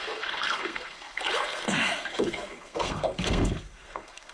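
A few knocks and thumps against a small metal boat's hull as it is handled in the shallows, the loudest and deepest about three and a half seconds in.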